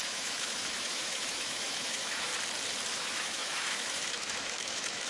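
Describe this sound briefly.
Steady rushing hiss of road noise heard from a camera on a moving road bicycle: the bike's tyres rolling on asphalt, with traffic going by on the highway.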